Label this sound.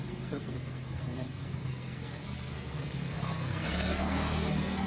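vehicle engine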